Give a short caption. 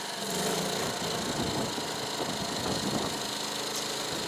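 Champion 2000-watt inverter generator running in econo mode.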